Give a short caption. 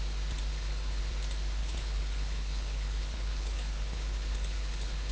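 Many faint, irregular computer mouse clicks as pen-tool mask points are placed one by one, over a steady low electrical hum and hiss from the microphone.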